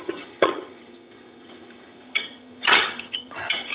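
Irregular sharp metallic clinks and knocks, about six, the loudest near the end, from a hand-turned metal winding jig and the copper ribbon being wound on its mandrel for a Model T magneto field coil. A faint steady hum runs underneath.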